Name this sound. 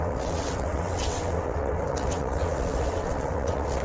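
broom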